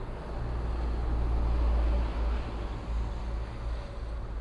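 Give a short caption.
Riding noise from a motorcycle at speed on a highway: steady wind rumble on the microphone mixed with tyre and traffic noise.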